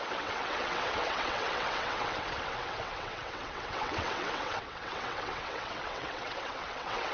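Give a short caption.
Steady rush of running, splashing water from a pool's rock waterfall and arcing fountain jets. Its level shifts up and down in steps several times.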